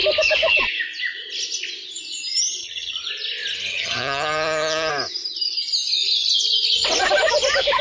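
Cattle mooing over steady birdsong chirping: a wavering call at the start, one long moo that rises and falls in the middle, and another wavering call near the end.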